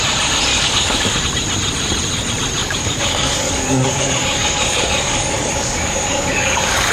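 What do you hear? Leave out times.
Water splashing and sloshing around a person wading in a shallow creek while working a snagged cast net free.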